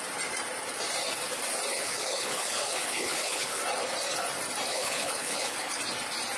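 Spice paste thinned with water sizzling and simmering in a frying pan: a steady hiss. A metal spoon stirs it, scraping against the pan now and then.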